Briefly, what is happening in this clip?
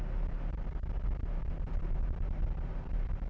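Steady drone of a 2000 International Blue Bird school bus's engine and road noise while driving, heard from inside the cab.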